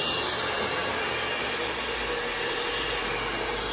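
Handheld hair dryer running steadily on hair: an even rush of blown air over a faint motor hum.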